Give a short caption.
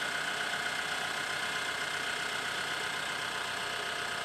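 RK 74 tractor's 74-horsepower diesel engine running steadily as the tractor drives, with a few brief shifts in pitch.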